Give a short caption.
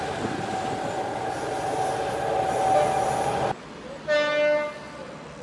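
A train sounds its horn, and the horn's pitch drops as the train draws level.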